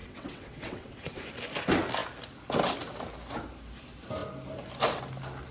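Handling noise: a few scattered sharp knocks and clicks, about three, over a faint low rumble.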